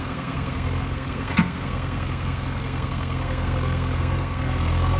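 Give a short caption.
A low engine drone idling steadily.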